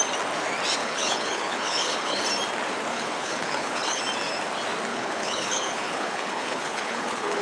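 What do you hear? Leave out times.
Steady rain falling.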